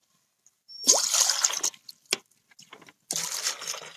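Water in an aluminium karahi over a fire, heard as two splashing, hissing bursts about a second long each, the first about a second in and the second past three seconds, with a single click between them.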